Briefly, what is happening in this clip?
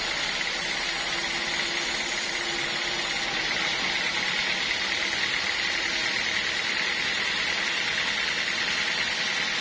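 Vertical band sawmill running, its blade sawing through teak in a steady, even noise.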